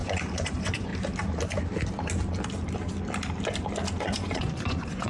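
English cream golden retriever eating wet raw food from a ceramic slow-feeder bowl: irregular wet smacking and chomping, with clicks of teeth and tongue against the bowl.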